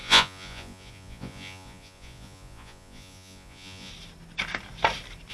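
Paper corner-rounder punch snapping once, a single sharp click soon after the start as it cuts a rounded corner on the paper. A few softer clicks follow near the end.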